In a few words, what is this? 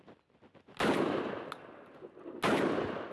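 shotgun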